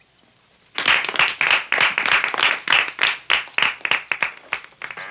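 A small group of people clapping. It starts suddenly about half a second in, as fast irregular claps, and thins out near the end.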